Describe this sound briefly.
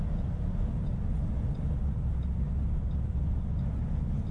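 Semi truck's engine and road noise, a steady low rumble that never breaks.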